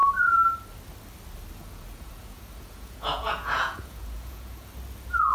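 African grey parrot whistling: two short whistled notes at the start, the second a little higher, then a brief burst of chatter about two and a half seconds in, and a swooping whistle that falls then rises near the end.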